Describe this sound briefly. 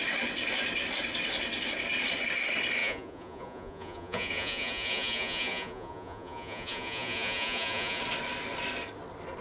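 Turning tool cutting the outside of a large wooden vessel spinning on a lathe, a steady rough shaving noise.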